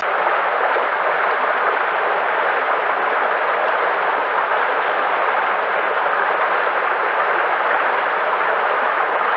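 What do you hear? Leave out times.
Steady rushing of a small waterfall pouring down a rock face.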